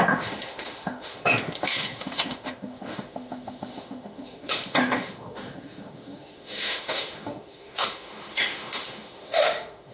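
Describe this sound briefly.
Ceramic plates and a metal frying pan being handled on a kitchen counter: irregular clattering knocks and clinks.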